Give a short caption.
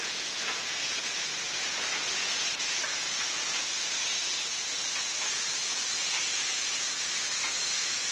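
Steady hiss of steam escaping from a South African Railways class 15F steam locomotive, even and unbroken.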